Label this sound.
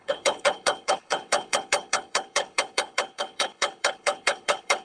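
hammer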